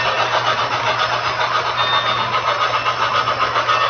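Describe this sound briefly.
HO scale model freight train of loaded coal hoppers rolling past on the track.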